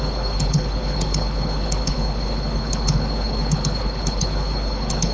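Clicking at a computer's mouse and keyboard: about eight pairs of short clicks, each a press and release a split second apart, over a faint steady electrical hum with a thin high whine.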